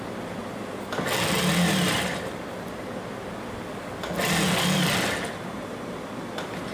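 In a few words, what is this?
sewing machine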